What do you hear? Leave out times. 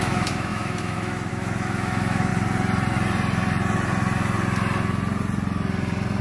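Toro riding lawn tractor engine running steadily while towing a logging arch with a log dragging behind.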